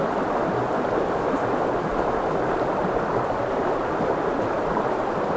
a very quick visit with the pecos river.
zoomh4npro
NM, USA